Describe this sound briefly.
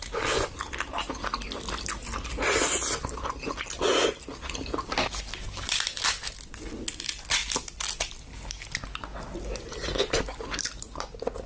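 Close-miked eating sounds: king crab meat pulled from the shell, bitten and chewed, with many small wet clicks and smacks. There are a few longer, louder stretches.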